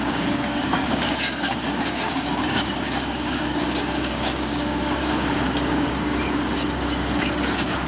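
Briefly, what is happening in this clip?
Caterpillar 312C hydraulic excavator tracking over dirt: its diesel engine running steadily under a constant clatter of steel track links, with many quick clanks and knocks.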